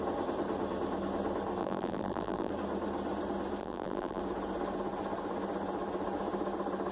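Electrolux LF11 top-load washing machine spinning its basket: a steady mechanical running noise from the motor and belt drive, with a steady hum. A low rumble underneath eases off about halfway through.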